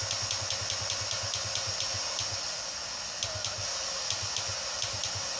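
Radio receiver audio through a laptop speaker: a steady hiss with a run of sharp, uneven clicks, several a second, from an FM signal received through a tuner's IF output and an RTL-SDR dongle.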